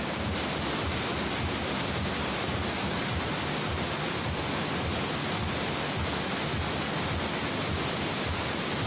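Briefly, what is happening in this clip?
Steady rush of fast-flowing water.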